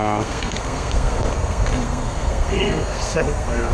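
Saskatraz honeybees buzzing as they fly close past the microphone, several passes with the hum rising and falling in pitch, from a colony that is a little agitated. A low thump near the end.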